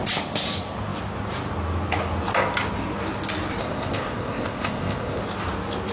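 Hands-on work over a bare engine with tools and a compression tester's hose: two short hisses near the start, a sharp metallic clink about two and a half seconds in, then scattered light clicks and ticks over a faint steady hum.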